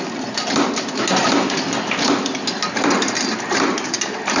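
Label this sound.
metalworking machine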